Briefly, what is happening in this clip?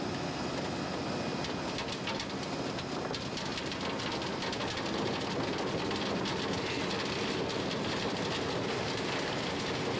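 Wet gravel and water spilling out of the rear of a Mud Dog 1200 hydro excavator's debris body as the ejector plate pushes the load out.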